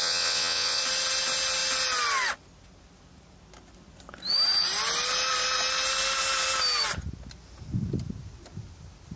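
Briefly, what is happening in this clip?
Ryobi 12-volt cordless drill tightening a hose-clamp screw.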